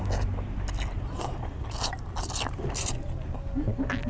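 A person eating instant noodles from a bowl held to the mouth, slurping and chewing: a run of short slurps about every half second.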